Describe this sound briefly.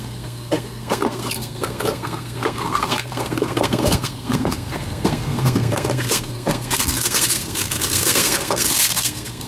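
Plastic-free cardboard action-figure packaging being opened by hand: scattered clicks and scrapes as the box and inner cardboard tray are handled.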